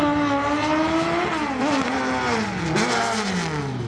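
Drag-racing Honda Civic hatchback at full throttle down the strip. The engine note climbs for about a second and a half, then falls with several sharp dips as the car goes past and away.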